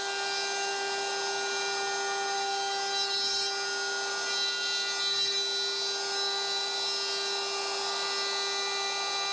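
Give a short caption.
DeWALT DCW600 cordless compact router in a plunge base, running at full speed with its bit cutting into wood.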